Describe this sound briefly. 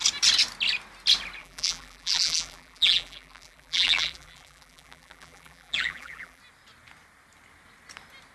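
Pet budgerigars calling.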